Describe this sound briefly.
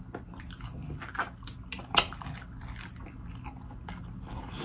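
Close-miked chewing and mouth sounds of a person eating pancake-battered fried chicken. There are scattered soft crunches and wet smacks.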